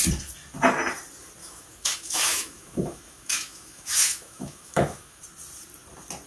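A series of short, faint rustles and clicks as a banana is taken from the bunch and peeled.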